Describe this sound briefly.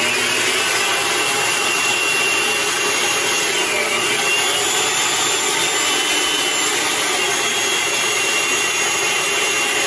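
Electric stand mixer with a wire whisk running fast, whipping egg whites from liquid to stiff foam.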